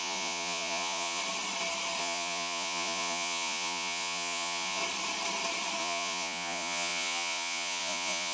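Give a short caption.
Sawmill machinery running: a steady, hissing machine noise that changes character abruptly a few times.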